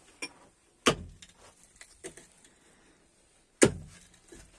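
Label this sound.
pickaxe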